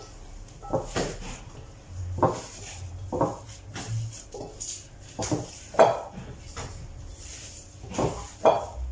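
Hands kneading and squeezing raw lamb mince in a ceramic bowl: a dozen or so irregular squishes and knocks against the bowl, the loudest about six seconds in.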